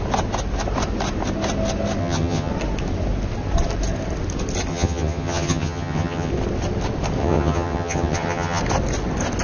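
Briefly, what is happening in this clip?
A rabbit chewing shredded cabbage: faint, rapid runs of small crisp crunches with brief pauses between mouthfuls.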